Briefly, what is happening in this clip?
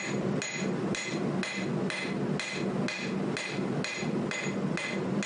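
Hand hammer forging a red-hot 1095 steel knife blank on an anvil.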